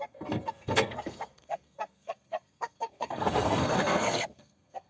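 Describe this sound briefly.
Chickens clucking in quick runs of short calls.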